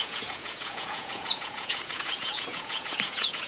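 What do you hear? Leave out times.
Small birds calling: many short, high chirps that fall in pitch, some overlapping.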